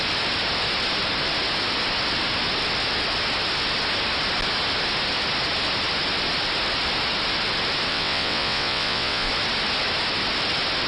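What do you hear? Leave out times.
Loud, steady static hiss like white noise.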